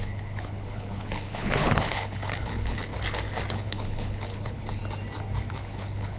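Lop-eared rabbit chewing fresh leafy greens, faintly: a run of small crunching clicks, with a louder rustling tear about one and a half seconds in as it pulls a mouthful of leaves from the bunch.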